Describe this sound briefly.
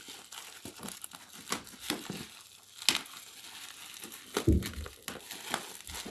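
Black plastic bubble wrap and clear packing tape crinkling, crackling and tearing as a parcel is cut open with scissors and pulled off a cardboard box, with many sharp clicks and snaps.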